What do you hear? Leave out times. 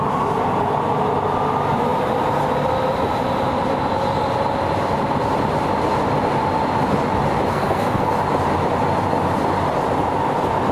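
Kyoto Municipal Subway Tozai Line 50 series train running underground, heard from inside the car: steady running noise of wheels on rail.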